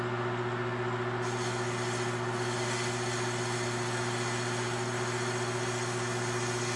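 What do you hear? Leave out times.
Manual metal lathe taking a turning cut on a D1-8 chuck backing plate.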